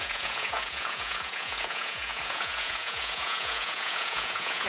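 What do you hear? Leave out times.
Whole red snapper frying in a skillet of very hot oil, with garlic in it.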